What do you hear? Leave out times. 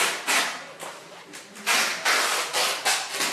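Fingers rubbing and spreading wet oil paint across a stretched canvas.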